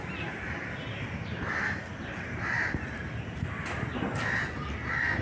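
Crows cawing, a series of short caws about a second apart.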